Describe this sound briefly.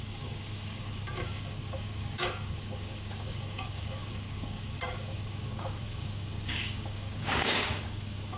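Broccoli sautéing in butter in a stainless steel pan, sizzling steadily.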